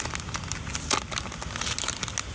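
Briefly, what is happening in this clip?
Close handling noise.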